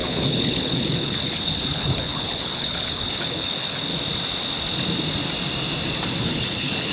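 Thunderstorm ambience: a low rumble of distant thunder and a steady hiss of light rain, over a constant high drone of insects.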